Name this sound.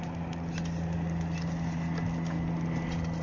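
fire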